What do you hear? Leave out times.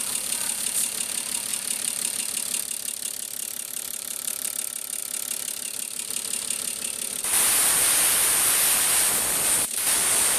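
Diesel injection pump test bench driving a Stanadyne rotary injection pump during a calibration test: a steady mechanical running with a high whine.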